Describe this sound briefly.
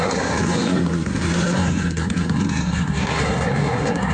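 Sixth-generation Chevrolet Camaro's engine running at low revs through its exhaust as the car creeps past.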